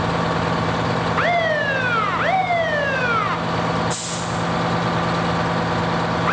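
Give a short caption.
Idling fire truck engines make a steady hum while a siren is blipped in short whoops that rise and fall, in clusters of two to five, several times over. A few brief air hisses, the sound of air brakes, cut in now and then.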